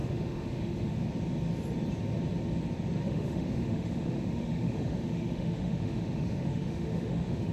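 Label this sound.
airliner cabin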